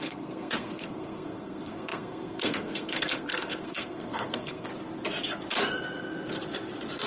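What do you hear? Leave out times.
Irregular small clicks, taps and rattles of hands sorting through small plastic parts and batteries on a workbench.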